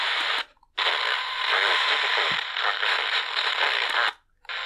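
Static hiss from the ICStation GY18971 FM radio kit's small speaker while it is tuned between stations with weak reception. The hiss cuts out twice for a moment, once near the start and once near the end, as the radio mutes while stepping to a new frequency.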